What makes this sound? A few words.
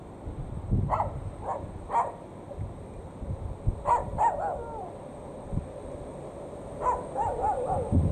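dog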